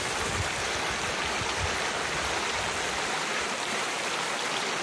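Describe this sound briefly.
Shallow mountain creek running over rocks: a steady rush and babble of flowing water.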